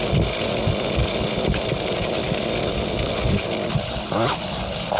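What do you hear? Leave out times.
Petrol chainsaw cutting up small branches: the engine runs steadily throughout, with several short louder surges as it is throttled up into the cuts.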